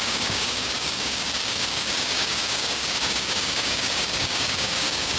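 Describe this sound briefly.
Steady hiss of outdoor background noise.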